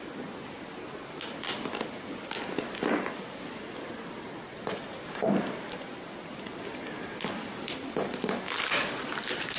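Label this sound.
plastic bag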